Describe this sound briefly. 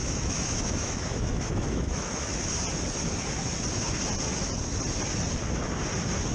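Wind rushing over a body-mounted camera's microphone while travelling fast on skis behind a traction kite: a steady loud rumble and buffeting, with a constant high hiss over it.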